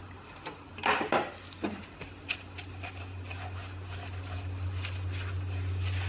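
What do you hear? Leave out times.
A stainless steel exhaust tip is wiped down with an acetone-soaked shop towel.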